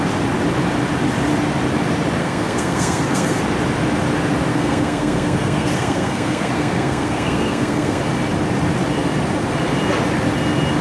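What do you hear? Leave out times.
Steady diesel engine drone of a mobile crane lifting a loaded skip container, with a low hum.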